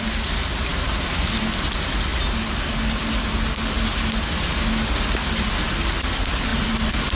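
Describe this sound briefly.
Steady rain with scattered drops ticking sharply.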